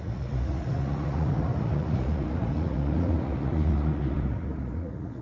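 Bombardier Global Express business jet passing overhead: a low jet rumble that swells to its loudest about three and a half seconds in, then fades away.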